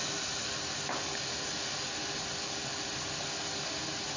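Chilli paneer frying in an iron wok on the stove, making a steady sizzling hiss. There is one short click about a second in.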